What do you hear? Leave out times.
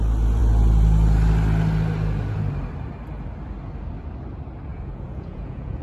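A London black taxi driving past close by.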